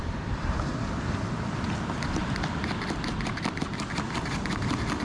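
Metal spoon clinking quickly and repeatedly against a steel mug while stirring coffee, starting about two seconds in. Under it, a steady low rumble of wind on the microphone.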